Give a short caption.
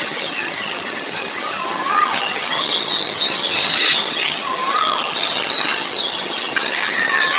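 Several wild birds singing and chirping in the treetops, with many short high chirps.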